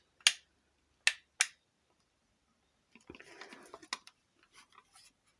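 Side push-button switch of a handheld LED camping work light clicked four times in two quick pairs as it is cycled through its settings. About two and a half seconds in, the light is turned over in the hand: a soft rustle of handling with a few lighter clicks.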